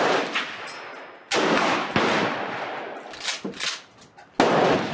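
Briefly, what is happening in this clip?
Pump-action shotgun, a Maverick 88, fired repeatedly.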